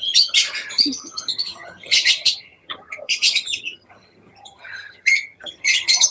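A flock of Fischer's lovebirds chattering in quick runs of high-pitched chirps, with a short lull about halfway through.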